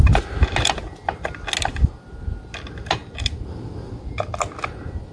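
Sparse light metallic clicks and ticks of a hand wrench working the bolts of a motorcycle cover, tightened a little at a time in a crisscross pattern. The clicks come singly and in small clusters at uneven intervals.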